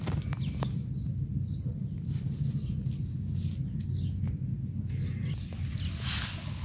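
Outdoor rural ambience: scattered short bird chirps and small clicks over a steady low rumble.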